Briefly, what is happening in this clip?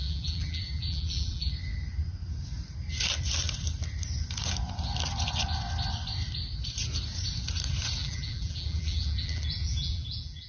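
Forest ambience: birds calling now and then over a steady high insect buzz that stops and starts, with a few sharp rustles and clicks of dry leaves being handled.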